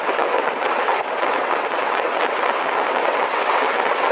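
Rockfall: rocks and boulders clattering down a steep rocky slope, a continuous dense rattle of many small impacts.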